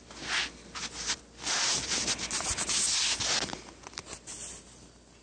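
A run of irregular rustling and rubbing noises, loudest about one and a half to three and a half seconds in, then dying away about four and a half seconds in.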